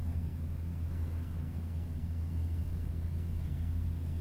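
Steady low hum with a faint hiss above it, unchanging throughout, with no distinct events.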